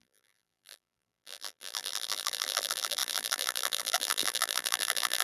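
Hacksaw cutting through a wooden door-frame strip in a miter box: after a few light taps, a rapid run of rasping saw strokes starts about two seconds in and stops abruptly about a second before the end.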